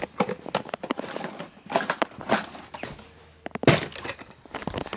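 Handling noise on the camera's microphone: irregular rustling, scraping and clicking as the camera is moved about and rubbed, with one louder knock about four seconds in.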